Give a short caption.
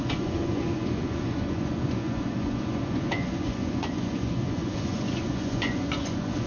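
Commercial gas wok burner running at full flame, a steady low rush under the wok while soy-sauce noodles sizzle. A few sharp metal clicks and taps from the ladle against the wok.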